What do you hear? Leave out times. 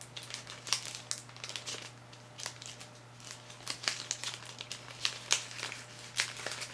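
Small plastic blind-bag baggie crinkling and crackling in the hands as it is opened, with many small irregular crackles.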